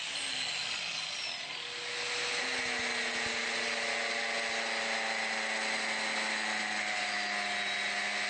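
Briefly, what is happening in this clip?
Angle grinder with a thin cut-off wheel cutting through the old steel of an axe head held in a vise: a steady motor whine whose pitch wavers as the wheel bites.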